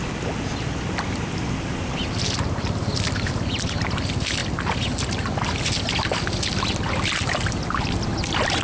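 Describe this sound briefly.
Fish flapping and splashing in a shallow muddy puddle, with scattered small splashes and wet slaps.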